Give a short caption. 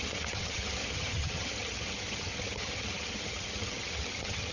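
Steady rain hiss with individual drops ticking sharply at irregular moments.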